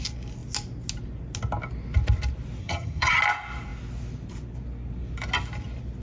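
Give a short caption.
Chef's knife cutting a head of cauliflower on a wooden cutting board: a series of sharp knocks as the blade meets the board.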